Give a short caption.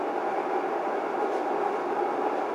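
A steady rushing noise throughout, with a few faint scattered taps.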